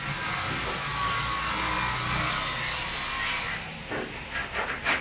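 A steady mechanical noise that stops about four seconds in, followed by a few light knocks.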